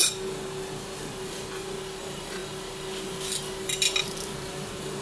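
Cutlery clinking against a plate as a steak is cut with a knife and fork: a few scattered sharp clinks, over a steady background hum.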